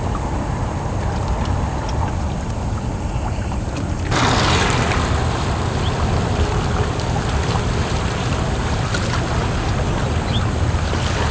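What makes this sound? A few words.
wind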